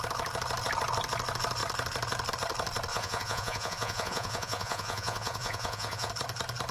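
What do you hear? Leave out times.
Model Rider-Ericsson hot air pumping engine running down.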